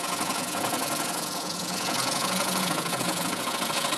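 Coarse sandpaper rubbed hard by hand over a small iron strip, a steady rasping scrub that is taking old paint and rust off the metal.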